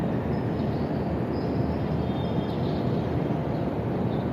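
Steady low outdoor city rumble, like distant traffic, with a few faint high chirps about a second and two and a half seconds in.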